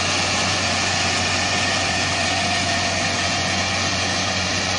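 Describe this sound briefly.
Kartar 4000 combine harvester running steadily while harvesting, its engine and machinery giving a constant low hum. The sound slowly fades as the machine moves away.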